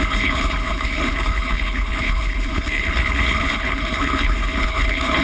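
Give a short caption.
Helicopter in flight, heard through a camera mounted on the airframe: steady rotor and engine noise with a steady whine above a deep rumble.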